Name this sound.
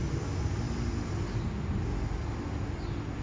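ambient noise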